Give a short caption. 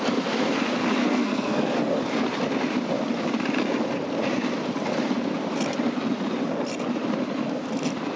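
Dog sled moving over snow: a steady scraping rumble from the runners, with a few sharp clicks and rattles from the sled.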